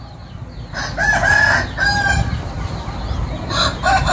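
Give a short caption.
Several gamecocks crowing one after another, with clucking between the crows.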